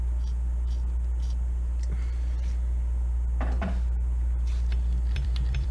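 Short hiss of an aerosol WD-40 can spraying penetrating lubricant onto a corroded musket barrel pin, then a knock around three and a half seconds in and a few light clicks of handling, all over a steady low hum.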